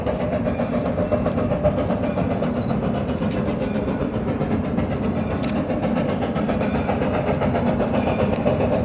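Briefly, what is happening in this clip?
Soo Line 1003, a 2-8-2 Mikado steam locomotive, working upgrade with a freight, its exhaust stack talk growing louder as it approaches.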